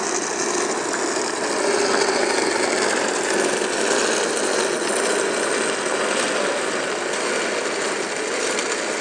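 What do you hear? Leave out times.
Steady rattling noise of wheeled instrument cases rolling across a concrete floor, with footsteps.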